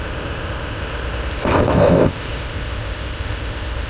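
A brief clatter of sharp clicks and knocks, small metal hand tools being handled, starting with one sharp click about one and a half seconds in and lasting well under a second, over a steady low hum.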